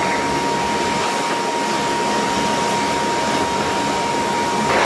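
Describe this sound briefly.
Steady engine noise of a military transport aircraft on an airfield.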